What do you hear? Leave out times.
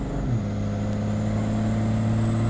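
5.9 Cummins turbo-diesel inline-six in a Dodge Ram pickup accelerating, heard from inside the cab.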